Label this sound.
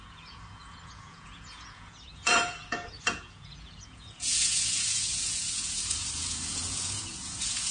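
frying pan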